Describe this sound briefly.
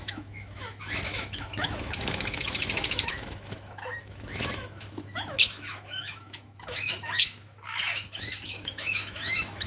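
A flock of white and silver Java sparrows fluttering their wings as they fly and land about a wire cage, with many short chirps and clicking calls.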